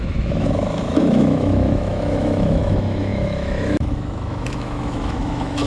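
A small boat's motor running steadily with an even low drone.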